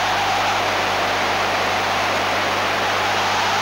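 Steady hiss with a faint low hum, the background noise of an old broadcast recording.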